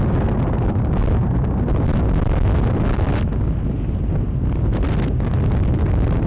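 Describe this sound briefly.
Heavy wind noise buffeting the microphone of a camera carried in a moving vehicle, a continuous loud rush with a strong low rumble.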